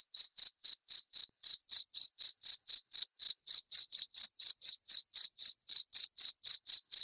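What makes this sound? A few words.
cricket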